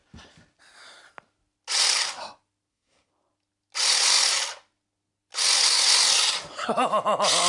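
Bei & Hong 6-inch 21-volt cordless mini chainsaw running free in the air, not cutting. It is triggered in three bursts: a short one about two seconds in, another about four seconds in, then a longer run from about five and a half seconds that keeps going.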